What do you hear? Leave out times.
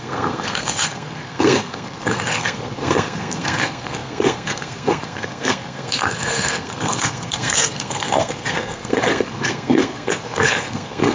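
A person biting into and chewing a crisp round biscuit, many short crunches in irregular quick succession.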